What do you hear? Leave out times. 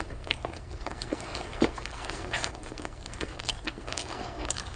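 Close-up mouth sounds of biting and chewing a nori-wrapped sushi burrito, with wet chewing and many small crunchy crackles right through, over a faint steady low hum.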